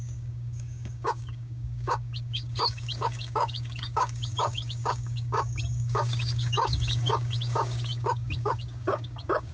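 Broody hen clucking softly and steadily, about three short clucks a second from about one and a half seconds in, while her newly hatched chicks peep high above the clucks. A steady low hum runs underneath.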